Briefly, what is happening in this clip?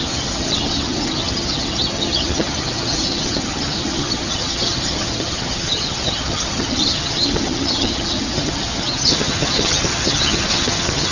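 Water heating in a metal camping mug over a small stove.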